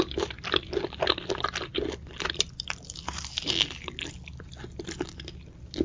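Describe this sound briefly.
Close-miked biting and chewing of crispy Korean fried chicken: the battered crust crackles and crunches with each bite, in bouts with short pauses between.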